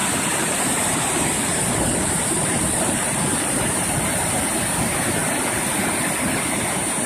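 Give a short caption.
Waterfall running at full spring snowmelt flow: a loud, steady rush of churning whitewater.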